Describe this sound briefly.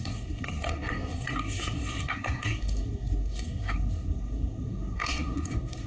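Scattered plastic clicks and knocks from a Baseus handheld cordless car vacuum and its flexible hose attachment being handled and pulled apart; the vacuum is switched off.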